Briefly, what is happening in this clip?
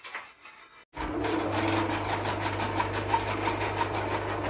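Electric-motor-driven chaff cutter (fodder chopper) running steadily with a low hum.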